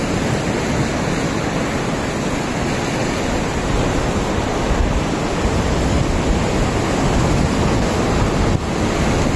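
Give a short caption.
Ocean surf breaking on rocks and washing over a reef, a steady rush of water with wind buffeting the microphone.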